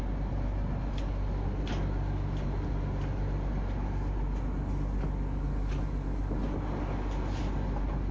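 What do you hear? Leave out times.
An engine running steadily at a constant speed, a loud low drone with a few faint clicks over it.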